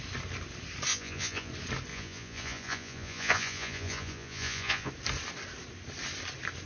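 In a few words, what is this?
ribbon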